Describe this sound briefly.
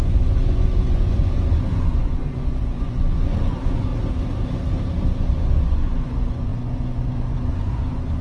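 Diesel engine and road noise of a Nissan Diesel Space Runner RA city bus (PDG-RA273KAN), heard from inside the cabin while it drives between stops. It is a steady low engine drone with rumble that eases and picks up slightly now and then.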